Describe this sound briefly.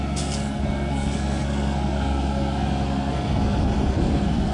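Diesel engine of a tandem-axle water truck running as it drives along a gravel road, with water spraying from its front spray bar onto the road.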